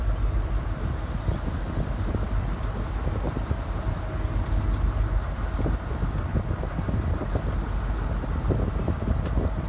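Fishing boat's engine running steadily under way, with the wake churning and rushing behind the stern.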